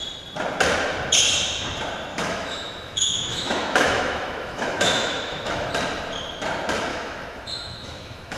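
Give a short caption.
Racketball rally on a squash court.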